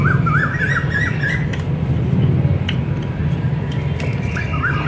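A bird calling in a quick warbling run of rising and falling notes for about a second and a half, then again briefly near the end, over a low steady background hum.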